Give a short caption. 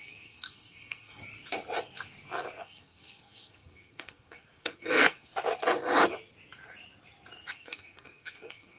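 Eating at the table: a metal fork and spoon clicking and scraping on a plastic plate, with chewing. There are many light clicks and a few louder scrapes.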